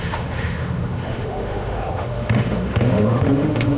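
Champagne corks popping: two loud pops about half a second apart, about two and a half seconds in, followed by a couple of lighter clicks.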